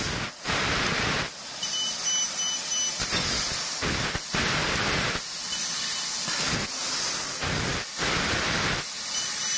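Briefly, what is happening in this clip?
6000 W fiber laser tube cutter cutting a rectangular metal tube: a loud, steady hiss from the cutting head's assist-gas jet.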